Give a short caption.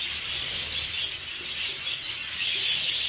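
A flock of budgerigars chattering and warbling without a break, a dense, scratchy twittering, with a low steady hum underneath.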